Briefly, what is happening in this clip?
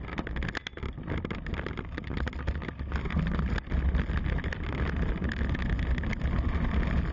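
Rough-riding noise from a bike-mounted camera on a leaf-covered dirt trail: a steady low rumble of wind buffeting the microphone, broken by frequent knocks and rattles as the bike jolts over bumps.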